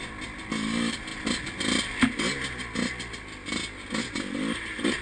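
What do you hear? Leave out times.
Dirt bike engine revving up and dropping back again and again as it is ridden along a rough trail, with the bike clattering over bumps.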